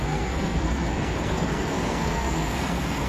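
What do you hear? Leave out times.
Racing go-karts running around an indoor track: a steady, loud, dense droning din.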